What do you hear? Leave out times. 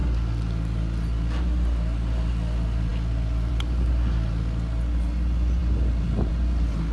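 Motors of a large radio-controlled excavator running with a steady low hum.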